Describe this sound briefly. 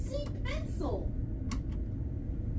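Cabin bathroom door being pushed open, with a few light clicks from the door and its handle over a low steady hum.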